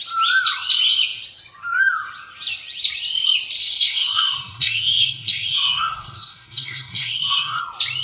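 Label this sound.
birds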